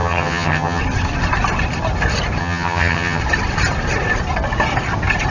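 A spoon stirring and scraping inside a small stainless-steel saucepan, mixing flour into milk for a thickener. It makes faint, irregular scratches and light clicks against the metal.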